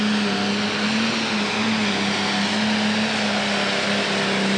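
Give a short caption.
Pro Stock pulling tractor's diesel engine at full throttle, pulling the weight-transfer sled.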